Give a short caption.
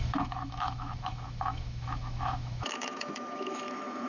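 A plastic tape reel being handled and seated on the spindle of an Akai reel-to-reel deck.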